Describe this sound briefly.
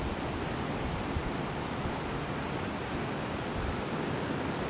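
Surf washing over the rocks below a sea cliff in a steady rush, mixed with wind gusting on the microphone.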